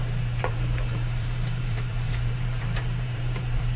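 A few faint, irregular plastic ticks from a squeeze bottle of silicone-mixed acrylic paint being pressed and dispensed into a plastic ice cube tray, over a steady low hum.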